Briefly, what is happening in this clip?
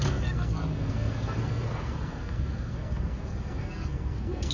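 Jeepney's diesel engine accelerating as it pulls away.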